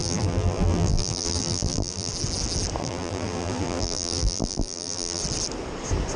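Fly reel buzzing in three bursts of one to two seconds each, a high even whir as line runs through the reel while a hooked salmon is fought. Underneath is a low rumble of wind and river water on the microphone, with a few handling knocks.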